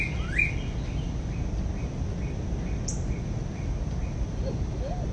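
A bird giving a series of quick rising chirps, about two a second, that stops less than a second in; after that only faint outdoor background noise.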